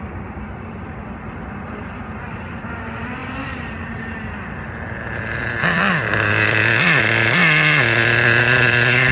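Traxxas Nitro 4-Tec RC car's nitro engine, faint and distant at first, then idling loudly close by from about five seconds in. Four short throttle blips send its pitch up and back down.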